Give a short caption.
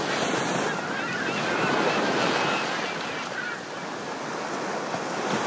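Ocean surf washing in slow swells.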